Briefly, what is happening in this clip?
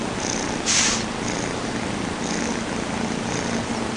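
Domestic cats purring softly and steadily.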